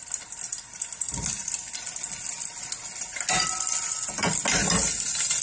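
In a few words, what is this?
frying food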